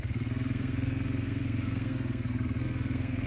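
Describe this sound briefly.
Kymco MXU 250 quad bike engine running while riding over sand.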